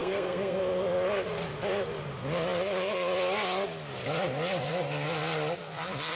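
Off-road race buggy engine revving hard, its pitch repeatedly rising and falling as the throttle is worked, with a sharper drop and recovery about three and a half seconds in.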